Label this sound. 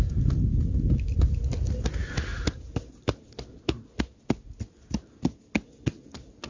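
dough patting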